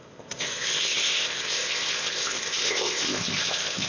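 Kitchen tap turned on about half a second in, running cold water steadily over a bench cutter held in the stream.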